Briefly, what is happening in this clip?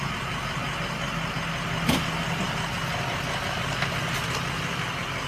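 Tow truck's engine running steadily.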